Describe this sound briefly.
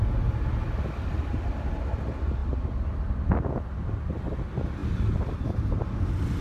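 Moving car heard from inside the cabin: a steady low rumble of engine and tyre noise.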